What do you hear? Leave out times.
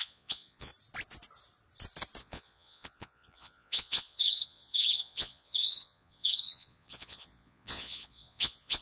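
Sunbird (kolibri ninja, Van Hasselt's sunbird) singing at full stretch: fast runs of high, sharp chirps and twittering trills.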